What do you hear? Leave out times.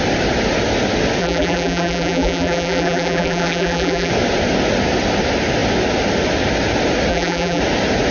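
Steady sleep-aid noise track: an even, unchanging hiss like rushing water.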